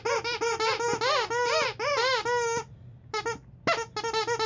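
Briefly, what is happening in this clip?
Pup Squeakz plush bear dog toy with a double squeaker, squeezed rapidly by hand.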